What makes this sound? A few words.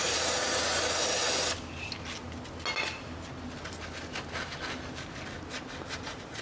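wrench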